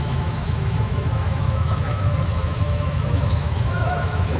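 Insects droning in a steady high-pitched chorus, over a low rumble.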